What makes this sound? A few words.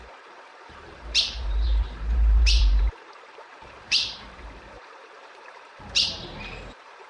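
ultramarine grosbeak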